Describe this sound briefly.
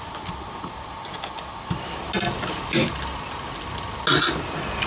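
Steel scriber point scratching lines into a steel plate along a ruler.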